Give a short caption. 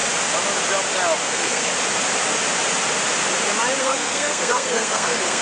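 Steady loud rush of a large waterfall.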